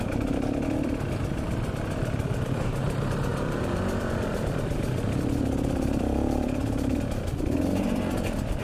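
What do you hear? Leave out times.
Two-stroke engine of a 2018 Husqvarna TE150 enduro bike under way, its revs rising and falling again and again with the throttle. Its carburettor's failed jet block gasket has just been replaced, and it pulls cleanly at low throttle instead of burbling.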